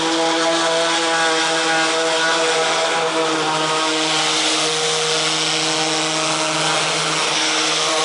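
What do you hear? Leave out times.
Hot-water pressure washer running steadily on its 14 HP Kohler Command Pro gasoline engine, with the high-pressure spray hissing as it hits the steel tracks and undercarriage of an excavator.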